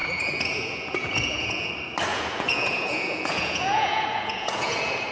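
Badminton rally: rackets striking the shuttlecock back and forth in quick succession, a dozen or so sharp hits with the loudest about two seconds in, and short squeaks of court shoes on the wooden floor.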